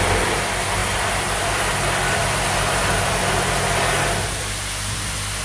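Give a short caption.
Automatic deodorant-stick assembly machine running: the steady buzz and hum of its vibratory bowl feeders and drive, with a low, unevenly pulsing drone.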